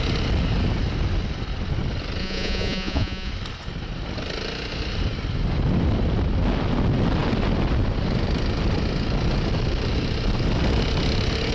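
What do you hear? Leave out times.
Piaggio MP3 three-wheeled scooter riding along a road, heard from beneath its front end: heavy wind buffeting and tyre rumble over its running engine.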